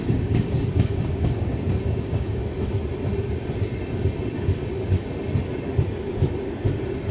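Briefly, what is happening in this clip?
Passenger coaches of an express train rolling slowly past on the track, their wheels clicking over the rail joints in a steady clickety-clack over a low rumble.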